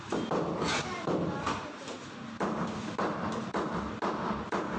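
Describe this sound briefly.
Cleaver chopping through rohu fish on a wooden chopping board.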